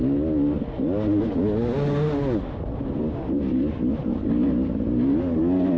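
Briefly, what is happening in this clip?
Enduro motorcycle engine under hard riding, its pitch rising and falling over and over as the throttle opens and closes on a rough dirt trail, heard close up from the rider's helmet camera.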